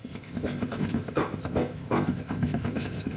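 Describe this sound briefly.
Wok heating over the fire: a steady low rumble with irregular crackling pops throughout, as oil is poured in and begins to bubble at its edge.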